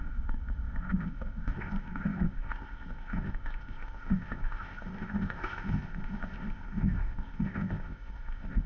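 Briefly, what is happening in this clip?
Wind buffeting the microphone and water rushing and slapping against the hull of a small Sabot sailing dinghy under way in a 10–15 knot breeze. The noise rises and falls with the gusts, with frequent short slaps of chop on the hull.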